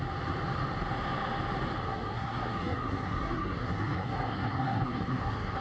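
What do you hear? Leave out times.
Motorcycle engine running at speed with wind rush.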